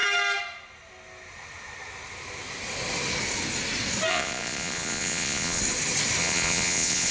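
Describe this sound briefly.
TILO Stadler FLIRT electric multiple unit giving two short horn blasts.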